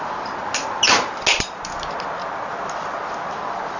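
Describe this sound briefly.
Steel tubing clanks sharply a few times as it is handled on a steel table.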